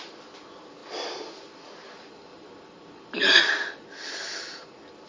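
A person breathing out and in sharply through the mouth, four hissing breaths, the loudest a little past halfway: a reaction to lips burning from hot sauce.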